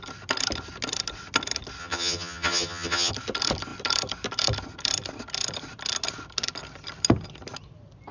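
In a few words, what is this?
ratchet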